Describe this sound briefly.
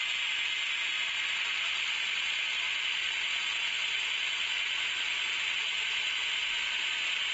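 Electric car jack's motor and gearbox whining as it drives the jack up under a standing person's weight. It starts in a few short on-off bursts.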